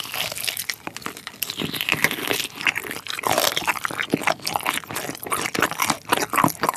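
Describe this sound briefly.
Close-miked eating of a sauce-glazed Korean fried chicken drumstick (Cheogajip Supreme yangnyeom).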